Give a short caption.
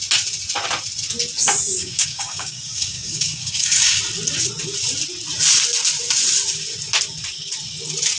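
Sausages sizzling in hot oil in a frying pan, a steady hiss, with scattered sharp clicks of a utensil against the pan as they are turned and lifted out.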